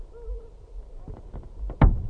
Utena, Lithuania, on tiny ice
LOM geophone on the very tiny ice at the park riverside. the ice work as membrane so you can hear speaking passengers...
Utenos apskritis, Lietuva, February 2020